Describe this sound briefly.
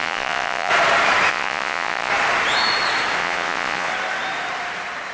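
Large audience applauding and cheering after a choral performance.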